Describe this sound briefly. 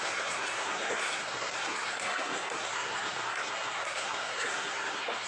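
Shallow river water running steadily over stones and gravel, a continuous rush.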